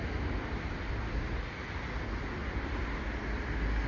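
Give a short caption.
City road traffic.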